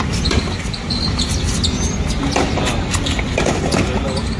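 A volleyball being struck during a rally: a handful of sharp slaps, one about half a second in, another a little past halfway, and three close together near the end, over a steady low murmur of crowd and hall noise.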